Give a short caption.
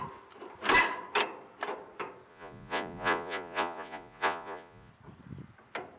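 An irregular series of sharp clicks and knocks, some close together.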